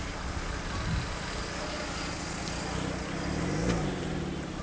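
Road traffic: car engines running close by, with one vehicle passing about three and a half seconds in, its engine note rising and then falling.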